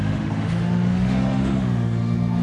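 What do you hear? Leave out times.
Cars and a pickup truck driving through an intersection on rain-wet pavement: engine hum with tyres hissing on the wet road.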